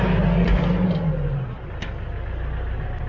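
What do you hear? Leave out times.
Tractor diesel engine running under load, revving up in surges as the front loader pushes and lifts a bucketful of soil and litter, with a few sharp knocks along the way.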